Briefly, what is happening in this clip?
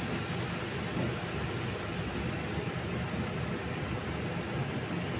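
Pot of leaf-wrapped tempe simmering in spiced water for ungkep: a steady rushing noise with a low rumble underneath.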